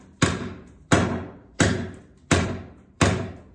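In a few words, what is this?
hatchet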